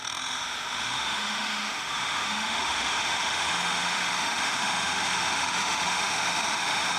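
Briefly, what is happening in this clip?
Kubota M6040 tractor's four-cylinder diesel engine running steadily under load while it pulls a rotary tiller through a field.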